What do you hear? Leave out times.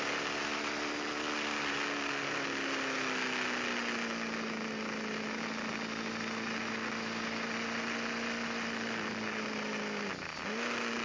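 Ducati V-twin sport motorcycle engine running at speed on a track, its note rising and falling gently over a steady rush of wind.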